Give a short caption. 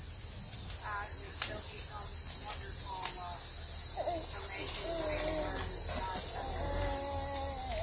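Steady high-pitched buzzing chorus of late-summer insects such as crickets, carrying on without a break.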